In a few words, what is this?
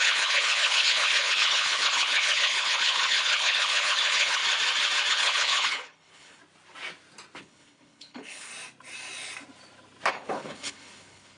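scooter starter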